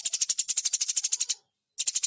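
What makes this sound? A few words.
sparrow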